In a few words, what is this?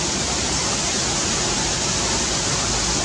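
hiss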